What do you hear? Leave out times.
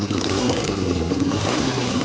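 1970 Triumph 650 parallel-twin engine idling through short exhaust pipes after a first-kick start.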